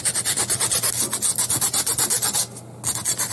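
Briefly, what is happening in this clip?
Flat metal hand file scraping back and forth across the cut end of a short tube in quick repeated strokes, taking off the burr left by the cut.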